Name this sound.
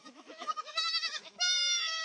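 goat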